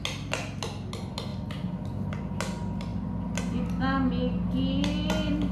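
A metal spoon stirring shaved timun suri and ice in a glass bowl, clinking against the glass in quick, irregular strokes.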